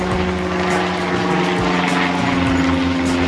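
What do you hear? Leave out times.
A propeller-driven light aircraft flying over.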